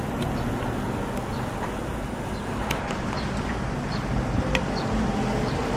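Steady low outdoor background rumble, like distant traffic, with a few faint short clicks scattered through it.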